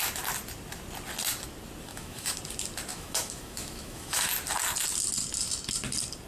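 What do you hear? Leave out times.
Intermittent crinkling and light clicks of plastic as a baby handles plastic Easter eggs.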